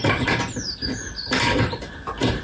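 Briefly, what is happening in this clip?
Irregular clicks, knocks and rustles of hands and a tool working a Citroen Ami's headlamp adjusting screw from under the front wheel arch, with short high chirps recurring.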